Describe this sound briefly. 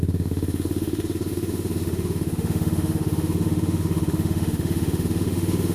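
1983 Honda XR350R's air-cooled single-cylinder four-stroke RFVC engine idling steadily.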